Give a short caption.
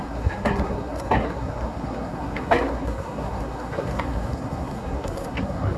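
Truck-mounted borewell drilling rig running, its engine and compressor droning steadily, with frequent irregular sharp knocks and clanks from the drill rods and drill head. There are spells of hissing air.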